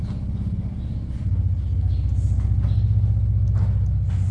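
A steady low motor rumble with a fast flutter, growing louder about one and a half seconds in.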